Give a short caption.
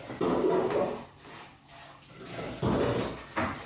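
Dishes, pots and cutlery clinking and clattering as they are washed by hand at a sink, in irregular bursts with tap water running at times.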